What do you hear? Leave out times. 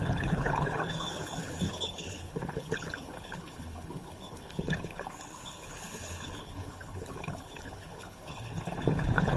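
Underwater sound of scuba divers' exhaled bubbles bubbling and gurgling.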